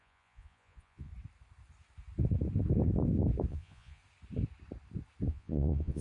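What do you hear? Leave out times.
Wind buffeting a phone's microphone outdoors, in irregular low, muffled gusts.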